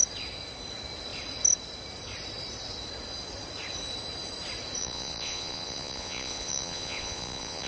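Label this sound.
birds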